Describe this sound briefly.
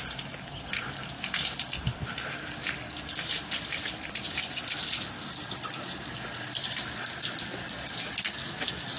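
Water running and splashing, with many small drips and crackles.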